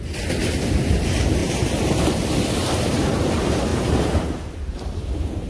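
A wave breaking and washing up a sandy shore: a rush of surf that swells about half a second in and dies away about four seconds later. A low rumble of wind on the microphone runs underneath.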